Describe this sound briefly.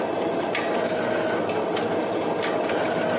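Electric roller mill running with a steady hum as a hot billet is rolled down between its rollers, with light ticks scattered throughout.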